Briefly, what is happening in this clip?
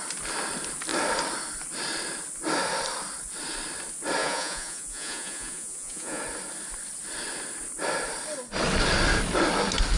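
Mountain biker breathing hard while riding.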